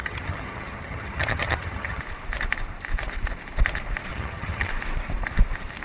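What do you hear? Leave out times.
Mountain bike ridden over a bumpy dirt trail: wind noise on the microphone, tyre and trail noise, and frequent short rattles and knocks from the bike over the bumps.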